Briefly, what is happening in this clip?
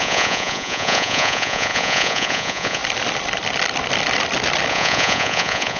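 Bicycle rolling fast down a loose gravel road: a continuous crunch and rattle of tyres over gravel, with a dense stream of small clicks and a steady buzz from the bike and its seat-post camera mount.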